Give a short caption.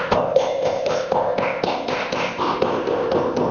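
Hammer tapping wooden plant-stand parts to knock them together.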